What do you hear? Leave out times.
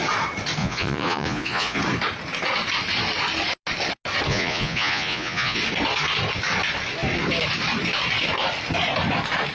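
Large hailstones falling hard and hitting cars, pavement and roofs as a dense, continuous clatter of countless small impacts.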